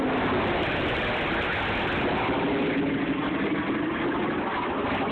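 Engine of a low-flying firefighting airplane, a loud steady drone with a constant low hum.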